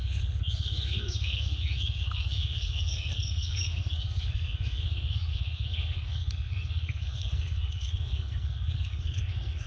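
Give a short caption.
Many small birds chirping continuously in quick, short notes, over a low steady rumble, with a few sharp clicks.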